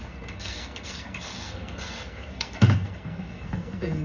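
A trigger spray bottle spritzing water onto hair to wet it, in several quick hissing sprays, followed by a single thump a little before the end.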